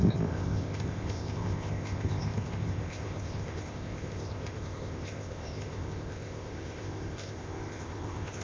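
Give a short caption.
Steady low rumble of truck engines running among parked lorries, with a few light clicks scattered through it.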